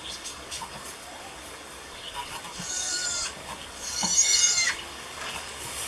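A newborn goat kid bleating twice, high-pitched, the second bleat louder and a little longer, about three and four seconds in.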